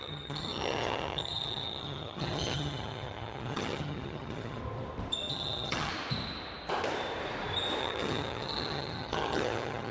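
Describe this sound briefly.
Squash rally.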